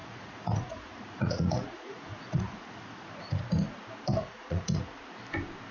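Computer keyboard keys clicking as a word is typed: about a dozen separate, irregularly spaced keystrokes over about five seconds.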